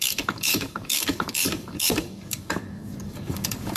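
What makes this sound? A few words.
ratchet wrench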